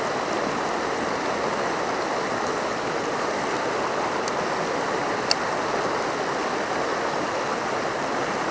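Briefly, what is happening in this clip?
Shallow, fast river running over rocks: a steady rush of water, with a few faint clicks now and then.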